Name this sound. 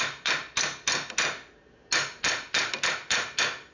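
hammer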